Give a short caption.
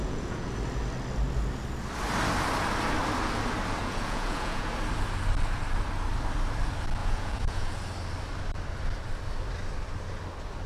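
Road traffic on a busy city street, with wind buffeting the microphone in a steady low rumble.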